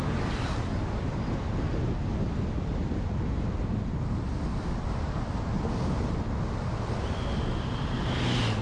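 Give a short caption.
A car driving at steady speed: constant road and wind noise with wind buffeting the microphone.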